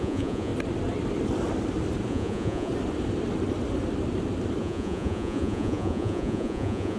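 Steady, loud rushing noise of wind and water at the shore's edge, even throughout with no distinct events.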